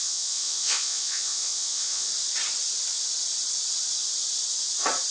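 Steady high-pitched hiss, with a light click about half a second in and another brief soft sound near the end as LiPo battery packs are handled.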